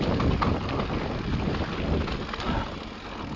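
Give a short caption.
Electric mountain bike rolling down a loose stony track: tyres crunching over the rocks with a continuous clatter and rattle from the bike, and wind noise on the microphone.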